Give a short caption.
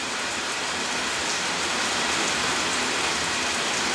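Loaded open-top rock cars of a freight train rolling past: a steady rush of steel wheels on rail.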